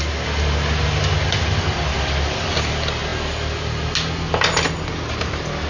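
A few sharp clicks and a short clatter from a small hand tool and a laptop's plastic case being handled, the clatter about four and a half seconds in, over a steady low hum.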